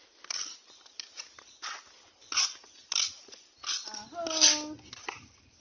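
Footsteps crunching on a dirt path at a steady walking pace, about three steps every two seconds. A short pitched call sounds about three and a half seconds in.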